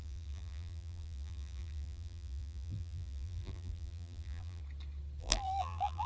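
Boat motor running with a steady low rumble. Near the end comes a short call that wavers up and down in pitch.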